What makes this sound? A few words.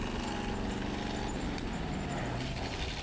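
siren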